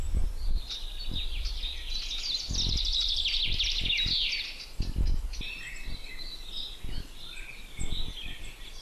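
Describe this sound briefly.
Woodland birds singing, several at once, with short chirps and rapid trills.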